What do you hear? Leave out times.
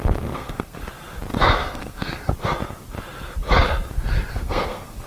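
A man breathing hard under exertion during a set of kettlebell push presses.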